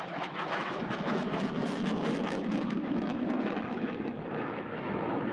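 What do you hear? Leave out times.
A Eurofighter Typhoon jet fighter flying over, the noise of its twin EJ200 turbofans.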